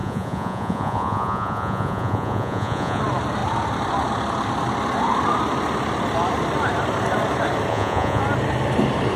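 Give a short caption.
Steady low hum of idling vehicle engines, fire trucks among them, with scattered voices of people talking in the background.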